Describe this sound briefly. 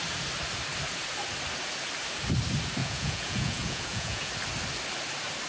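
Heavy thunderstorm rain pouring steadily.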